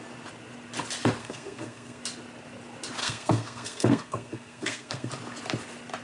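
Scattered light knocks, taps and rustles from handling a paintbrush and a cleat on a paper towel, the loudest knocks a little after one second and about three and a half seconds in, over a faint steady hum.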